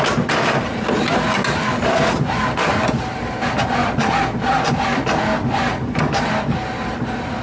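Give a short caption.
HP OfficeJet Pro 9125e inkjet printer printing its printhead alignment page.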